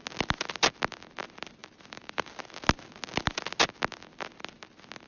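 Static crackle: irregular sharp clicks and pops, several a second, over a faint hiss.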